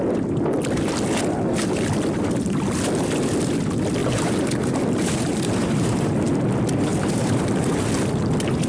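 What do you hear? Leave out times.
Steady wind noise on the microphone aboard a small boat, with water sloshing.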